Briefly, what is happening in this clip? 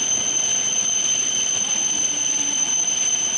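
Shinkansen train at the station platform: a steady rumble of train running noise with a constant high-pitched whine.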